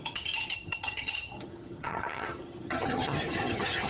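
A run of sharp clinks in the first second and a half, then, from about three seconds in, steady scraping as a metal spoon stirs cream in a stainless steel saucepan while the cream is brought up to heat.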